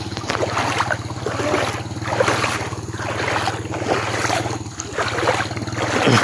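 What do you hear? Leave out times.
An engine running steadily as a low hum, under water sloshing and wind buffeting the microphone in short surges, with a couple of brief louder knocks.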